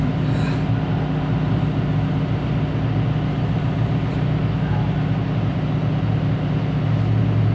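A steady low machine hum with a constant drone, unchanging throughout.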